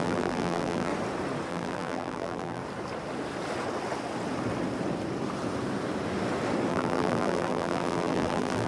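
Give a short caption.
Ocean surf.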